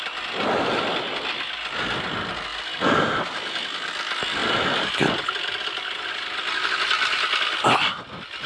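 Paramotor engine running at low power behind a steady rush of noise, broken by several short loud surges. Near the end a strong engine tone comes in as power is added.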